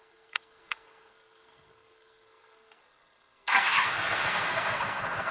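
Two clicks and a faint steady hum for about three seconds, then the 2007 Yamaha V Star 1300 Tourer's V-twin engine starts about three seconds in and settles into a steady idle.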